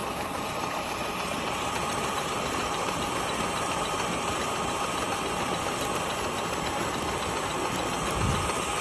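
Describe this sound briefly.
Water gushing steadily from a solar-powered tube well's outlet pipe into a channel, with the pump running as a steady mechanical hum underneath.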